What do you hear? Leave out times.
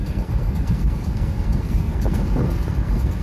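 Steady low rumble of road noise from a car cruising at highway speed, heard from inside the cabin.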